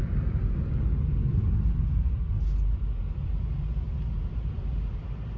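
A car driving along, a loud low rumble of engine and road noise. It is loudest around the middle and eases a little toward the end.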